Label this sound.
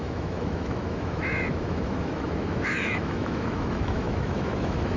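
crow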